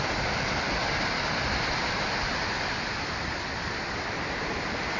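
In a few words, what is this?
ocean waves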